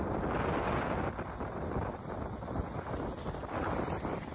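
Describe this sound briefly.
Wind buffeting the microphone over the wash of small waves running up and back over wet sand.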